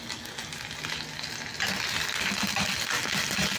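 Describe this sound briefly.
Chopped garlic frying in hot oil in a pan, a steady sizzle with many small crackles: the first step of sautéing.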